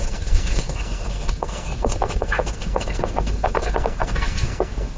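Chalk tapping and scraping on a chalkboard as lines and lettering are drawn: a quick run of short taps from about one and a half seconds in, with a brief squeak near the end.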